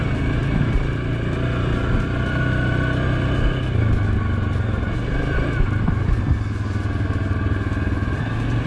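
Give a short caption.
Suzuki KingQuad 750 ATV's single-cylinder four-stroke engine running while riding.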